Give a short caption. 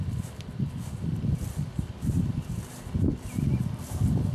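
Footsteps on grass.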